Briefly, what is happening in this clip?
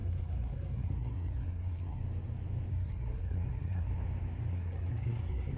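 Friodur 6/8-inch straight razor scraping through lather and stubble in short, irregular strokes on the first pass, faint over a steady low rumble.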